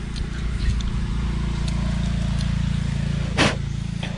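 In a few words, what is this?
vehicle engine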